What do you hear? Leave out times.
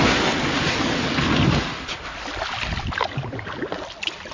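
Kayak being launched and paddled in shallow bay water.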